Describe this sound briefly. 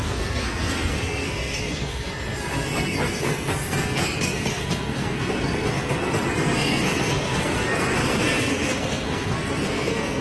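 Double-stack intermodal freight cars rolling past close by: a steady loud rumble of steel wheels on the rails, with repeated clacking as the wheels cross the rail joints.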